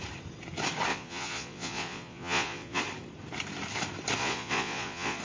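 Machete chopping into a banana plant while its dry leaves rustle and crackle as they are cut and pulled away, in a string of irregular strokes.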